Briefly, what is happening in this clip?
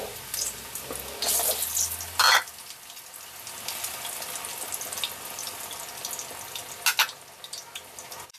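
Sweet potato slices frying in hot oil in a metal wok.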